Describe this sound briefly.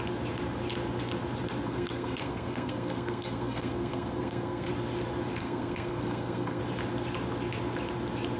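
A utensil stirring a thickening cream of chicken soup in a pot, with frequent light clicks and scrapes of the utensil against the pot over a steady hum.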